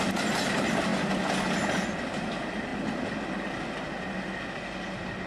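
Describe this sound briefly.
English Electric Class 37 diesel locomotive working under power as it approaches, its engine growing steadily louder to a steady hum with a high whistle over it, while its wheels clatter over the pointwork.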